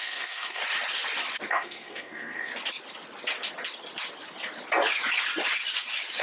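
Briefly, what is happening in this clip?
Hot oil sizzling steadily in a frying pan with a few clicks of a spoon against the pan.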